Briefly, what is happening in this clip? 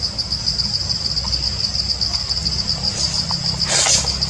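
Forest insects trilling steadily, a high, fast, even pulsing that runs without a break.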